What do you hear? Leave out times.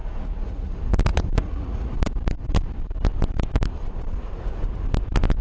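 Wind buffeting an outdoor camera microphone: a loud, steady low rumble with constant crackling.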